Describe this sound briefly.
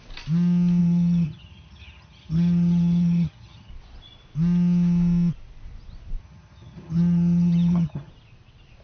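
A mobile phone buzzing on vibrate for an incoming call.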